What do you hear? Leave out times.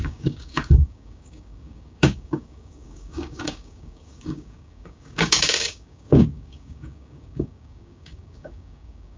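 Plastic housing and internal parts of a Panasonic EY7441 cordless drill being handled during disassembly: scattered clicks, knocks and scrapes as the housing halves are separated and the motor and gearbox assembly is lifted out.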